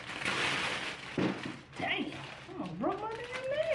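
Clear plastic bag crinkling and rustling as it is pulled and torn open, loudest in the first second and a half. Near the end comes a long rising, drawn-out vocal call.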